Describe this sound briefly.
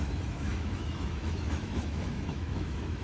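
Freight cars of a Norfolk Southern train rolling past at a crossing: a steady heavy rumble with wheels clicking over rail joints.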